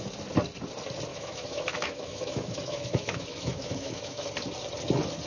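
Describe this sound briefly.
Tap water running steadily, with scattered sharp knocks and clatters, as mud clams (lokan) are readied for boiling.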